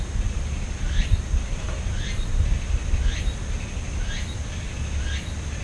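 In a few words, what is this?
bird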